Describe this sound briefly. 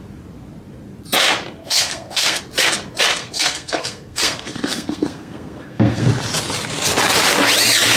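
Hands and a damp cloth rubbing over a tensioned screen-printing mesh: a run of short strokes.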